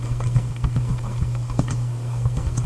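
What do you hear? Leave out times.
Typing on a computer keyboard: a continuous run of quick, irregular key clicks over a steady low hum.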